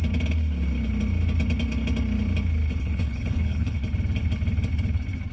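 Honda FL400 Pilot off-road buggy engine running steadily at idle, heard close up from the driver's seat.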